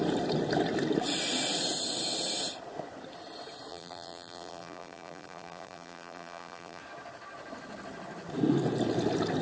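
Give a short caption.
A scuba diver breathing on an open-circuit regulator, heard underwater.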